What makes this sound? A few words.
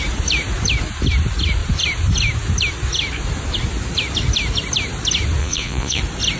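bird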